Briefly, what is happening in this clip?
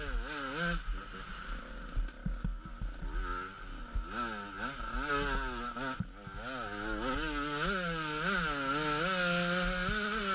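Enduro dirt bike engine heard from on board, revving up and falling back again and again as the rider accelerates, shifts and rolls off along a rough trail.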